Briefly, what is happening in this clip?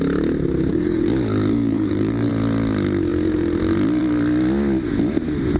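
Sidecarcross outfit's engine racing at full effort, its pitch rising and falling over and over as the throttle is worked and the gears are changed.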